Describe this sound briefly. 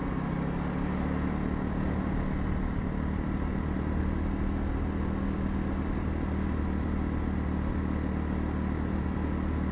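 Royal Alloy GT150 scooter's single-cylinder engine running steadily under way.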